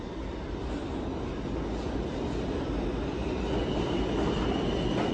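Subway train pulling into an underground station, its rumble growing louder as it comes closer, with a high steady whine joining in about two-thirds of the way through.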